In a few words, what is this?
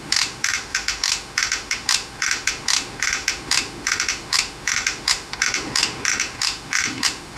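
soldering gun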